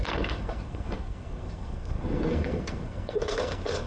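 A few quick knocks on a wooden cutting board as the split cucumber halves are laid down. Near the end, a kitchen utensil drawer is rummaged for a spoon: a run of sharp metal clinks from cutlery.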